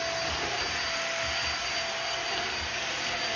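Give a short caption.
Bagless upright vacuum cleaner running steadily on a hard laminate floor.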